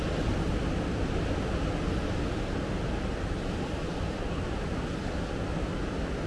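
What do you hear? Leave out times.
Steady outdoor rushing noise of wind and distant surf breaking on the rocks below, its tone shifting abruptly several times.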